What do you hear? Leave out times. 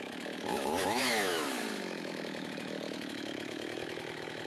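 Chainsaw cutting firewood logs. It revs up briefly, runs noisily under load.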